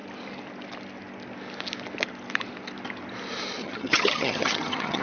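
Water sloshing and splashing against shoreline rocks, growing slowly louder, with scattered light clicks and taps from about a second in.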